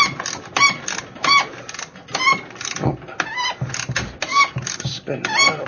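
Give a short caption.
Hand ratchet wrench being cranked back and forth on a bolt in a snowmobile's rear skid rail.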